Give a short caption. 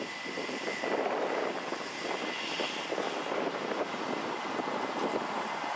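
Jet engines of an Airbus A320-232 (IAE V2500 turbofans) running at low power as the airliner taxis: a steady, loud rushing with a thin, high whine held throughout.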